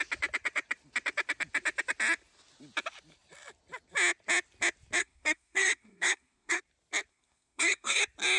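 A hunter blowing a mallard-style duck call to ducks overhead. It opens with a fast run of short notes lasting about two and a half seconds, then after a short pause gives a slower string of loud quacks at about three a second.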